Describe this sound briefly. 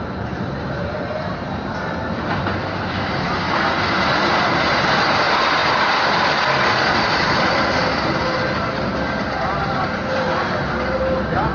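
A roller coaster train running past on its steel track.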